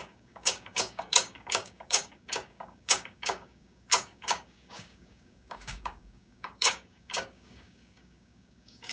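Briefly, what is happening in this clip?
Hydraulic jack being pumped by hand to load a glued wood block in a shear tester.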